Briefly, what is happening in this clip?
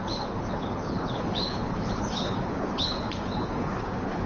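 Forest ambience: many small birds chirping and twittering in quick high notes throughout, over a steady background hiss.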